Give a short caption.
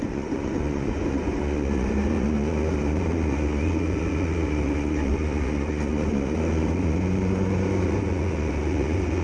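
Triumph Tiger Explorer XRx motorcycle's three-cylinder engine running while riding, with a steady low wind rumble on the microphone.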